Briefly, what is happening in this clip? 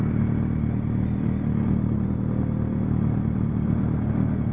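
Motorcycle engine running steadily at cruising speed with wind and road noise, heard from on board the bike.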